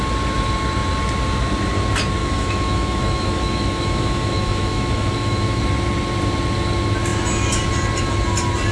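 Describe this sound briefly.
CSR SD3 diesel locomotive running under way, heard from the cab.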